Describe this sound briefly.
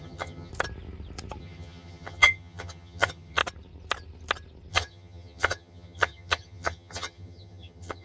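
Large kitchen knife chopping long beans on a round wooden chopping block: quick light taps.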